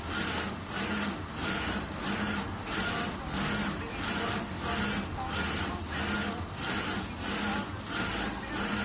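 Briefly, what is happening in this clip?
6090 UV flatbed printer running.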